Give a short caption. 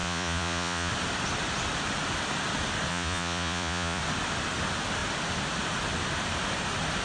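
Steady rush of Shiraito Falls' curtain of cascades and the rocky river below them, an even hiss with no break.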